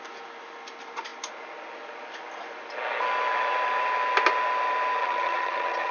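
CB radio receiver audio from its speaker: faint hiss that jumps to louder static about three seconds in, followed almost at once by a steady test tone of about 1 kHz from the service monitor's signal generator. Sharp knob clicks come a few times, two of them near the middle.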